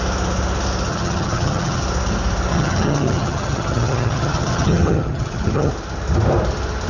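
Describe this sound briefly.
Inside a suburban electric train: a steady low hum from its electrical equipment.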